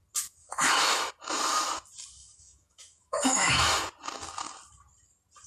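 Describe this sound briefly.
Heavy breathing of a man doing push-ups.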